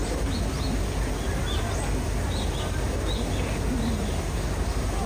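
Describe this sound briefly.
Outdoor ambience: a steady low background hum with small birds chirping briefly now and then, and faint voices in the distance.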